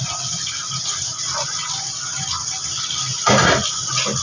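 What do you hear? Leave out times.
Water boiling in a pot on a gas stove, a steady bubbling wash of sound, with sharp crinkles and tears of small plastic seasoning sachets being opened now and then.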